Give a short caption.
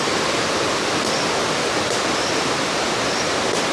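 About ten sharp knocks and cracks at irregular intervals as young bamboo shoots are chopped and broken off, over a steady rushing hiss.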